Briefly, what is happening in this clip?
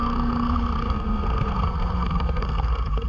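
Racing kart engine running at high revs, heard from on board.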